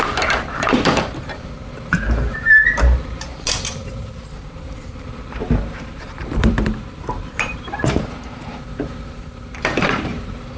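Irregular clunks, scrapes and knocks of the EXAIR EasySwitch vacuum's drum lid, filter and hose being handled during its tool-free changeover from wet to dry mode, with a short squeak about two and a half seconds in.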